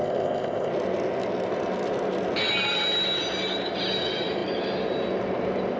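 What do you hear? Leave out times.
Lionel O-gauge freight cars rolling on three-rail track: a steady rumble of metal wheels on the rails.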